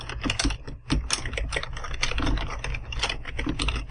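Typing on a computer keyboard: a quick, steady run of key clicks over a low hum.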